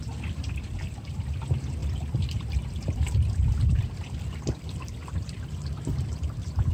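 Water fountain trickling and splashing as water runs down stacked hand-carved onyx spheres and drips into a rock-filled basin. A low rumble runs underneath and swells about three seconds in.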